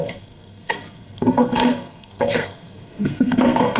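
A man's voice in short murmured bursts, with a few light clicks as small knobs are handled and pressed onto a wooden hive panel.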